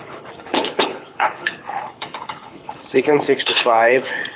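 Metal cutlery clinking and scraping against plates, with a few sharp clinks in the first two seconds. A person's voice sounds briefly near the end.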